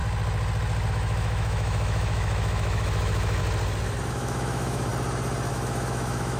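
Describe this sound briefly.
Eicher 3706 tractor's diesel engine running steadily while it pulls a fertiliser spreader and cultivator through the soil.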